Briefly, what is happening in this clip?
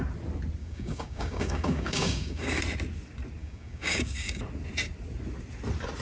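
Ratchet wrench clicking as T30 Torx screws holding a plastic coolant line are backed out.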